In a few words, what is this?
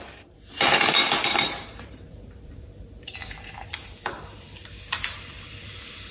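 ice in glass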